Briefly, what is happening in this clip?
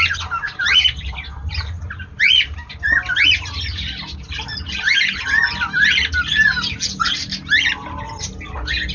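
Cockatiels giving harsh, rasping squawks in quick runs, call after call.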